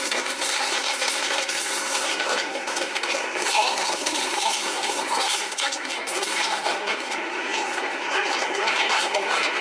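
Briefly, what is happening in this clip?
Glazed ceramic piggy bank clinking and rattling nonstop as it is knocked about on the turning blades of a twin-shaft shredder, until it breaks apart into shell pieces.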